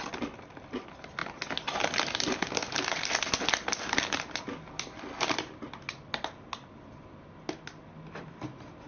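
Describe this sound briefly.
Foil snack pouch crinkling as fingers rummage inside it and pick out pieces. There are two long spells of loud rustling.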